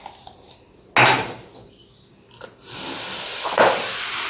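Spoon clinking lightly against a ceramic bowl, with a brief knock, then, from about two and a half seconds in, a steady fizzing hiss as baking soda reacts with white vinegar and foams up. A sharp clink of the spoon on the bowl comes about three and a half seconds in.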